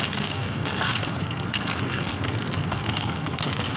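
Steamed shrimp rolls pan-searing in a lightly oiled frying pan: a steady sizzle, with a few light clicks.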